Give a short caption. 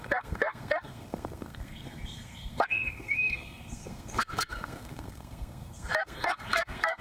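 Wild turkey gobbling.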